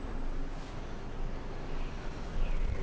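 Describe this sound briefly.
Loud rumbling noise from a handheld camera being moved and handled while climbing outdoors.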